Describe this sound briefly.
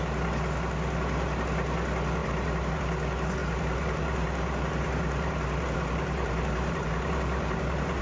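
Class 42 Warship diesel-hydraulic locomotive D832 'Onslaught', with twin Maybach engines, drawing slowly past with a high metallic squeal coming and going from the wheels, its engine sound growing as it comes close.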